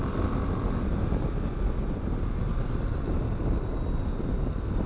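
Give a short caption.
Triumph Scrambler 1200 XC's 1200 cc parallel-twin pulling away and accelerating.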